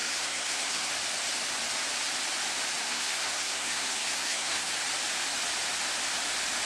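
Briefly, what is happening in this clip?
Small rock-cascade garden waterfall pouring into a pond: a steady rush of falling and splashing water.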